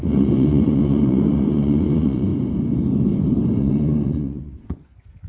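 Gas-fired melting furnace burner running with a loud, steady rushing noise as it heats scrap copper. The noise cuts in suddenly, holds level for about four and a half seconds, then drops away, with a sharp click about four and a half seconds in.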